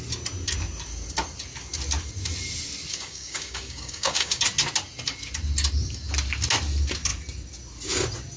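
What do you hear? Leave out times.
Scattered light clicks and taps at a wire bird cage holding a green junglefowl, as the bird shifts on its perch and a hand reaches to the cage, over a faint low rumble.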